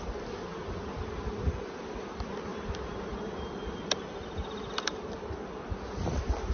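Honeybees buzzing steadily over an opened hive, an active colony stirred up by the inspection. A few short sharp clicks and cracks come as the hive tool pries the propolised inner cover loose and lifts it off the honey super.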